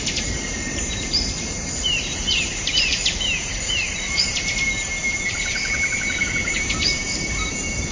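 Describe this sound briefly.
Birds chirping and calling over a steady high-pitched insect drone and a low background rumble.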